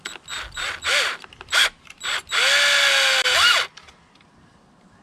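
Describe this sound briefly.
Cordless drill driving screws through a metal sawtooth hanging bracket into wood. Several quick trigger bursts come first.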